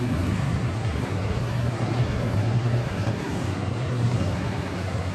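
Steady low rumble of an HO scale model train running on the layout, its cars rolling past close by.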